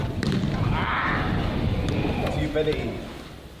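A football kicked hard: a sharp thud right at the start, then a second thud about half a second later, with children's voices around it.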